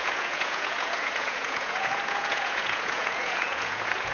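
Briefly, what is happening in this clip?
Studio audience applauding steadily: dense clapping at an even level.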